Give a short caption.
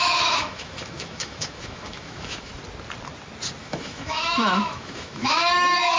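Zwartbles lambs bleating.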